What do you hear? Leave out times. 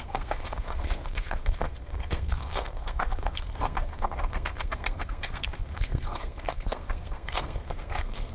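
Close-miked eating sounds: wet chewing, biting and lip smacking on curried chicken and fried rice eaten by hand, heard as a constant run of quick sticky clicks, with the squelch of rice and curry being mixed by fingers.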